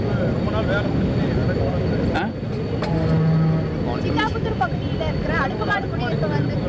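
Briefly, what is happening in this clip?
Men talking in Tamil, in short stretches that the speech recogniser did not transcribe, over a steady low rumble of background noise.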